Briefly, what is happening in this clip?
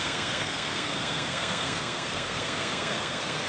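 Mountain stream rushing over boulders in white-water cascades: a steady, unbroken rush of water.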